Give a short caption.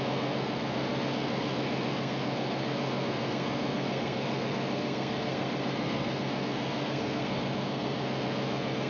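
Ship's engine-room machinery running.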